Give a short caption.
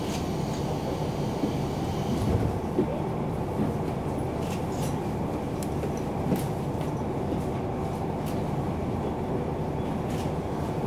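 KiHa 40 diesel railcar running, heard from inside the car: a steady low rumble of engine and wheels on rail, with a few sharp knocks along the way.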